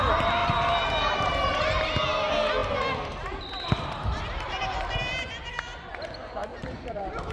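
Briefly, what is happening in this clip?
Indoor volleyball rally on a hardwood court: sharp ball hits echo through a large hall, sneakers give short high squeaks on the floor, and players shout calls to each other.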